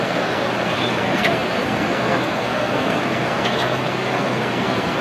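Steady wash of ocean surf with faint, distant voices of people, a few short high bird chirps, and a single brief click about a second in.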